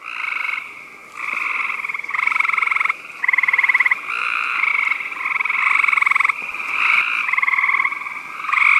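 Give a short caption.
Gray treefrog calling.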